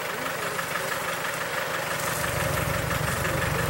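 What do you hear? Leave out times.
Small stationary engine of a motorized crop sprayer running steadily at a distance, faint.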